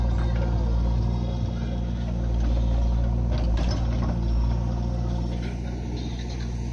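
JCB backhoe loader's diesel engine running steadily under digging load, with a few sharp knocks of rock and rubble from the bucket around the middle.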